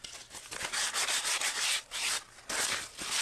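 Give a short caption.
Sandpaper rubbed by hand around the inner curved edge of a glued-up wooden casting pattern, in spells of quick back-and-forth strokes with short pauses between them.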